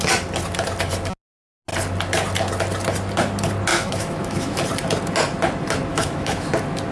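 A utensil stirring a thick, creamy sauce in a mixing bowl, with irregular clicks and knocks as it strikes the bowl's sides. The sound cuts out completely for about half a second, one and a half seconds in.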